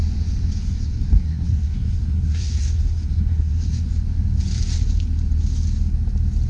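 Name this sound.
truck engine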